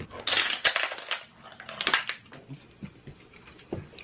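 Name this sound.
eating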